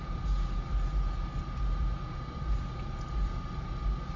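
Steady low rumble inside a car with its engine running, with a faint steady hum above it.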